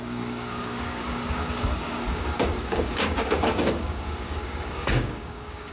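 A clothes dryer's lint screen being handled and slid back into its slot, with plastic and metal knocks and rattles in a cluster around the middle and one sharp knock near the end. A steady low hum runs underneath.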